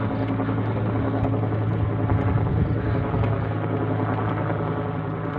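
A motor vehicle engine running steadily at low speed, a continuous even hum.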